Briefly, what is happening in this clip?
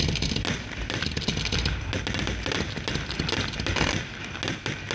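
Fireworks display.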